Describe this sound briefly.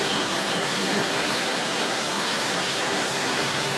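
Shallow, rocky creek rushing over stones, a steady, even rush of water with no break.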